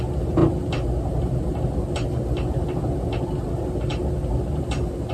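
Hampton Bay Portland 52-inch ceiling fan running, with a faint steady motor hum and a light tick about twice a second.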